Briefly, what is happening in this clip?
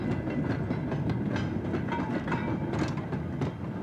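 Goods wagons of a steam-hauled freight train rolling past, wheels clattering over the rail joints with scattered knocks from the running gear.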